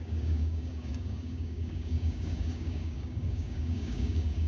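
Tram running along its track, a steady low rumble heard from inside the passenger car.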